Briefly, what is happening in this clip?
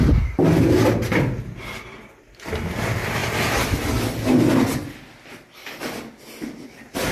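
Irregular knocks, scrapes and rustles of a person moving through a rock cave passage while carrying a phone: steps on stone and the phone rubbing against clothing and rock.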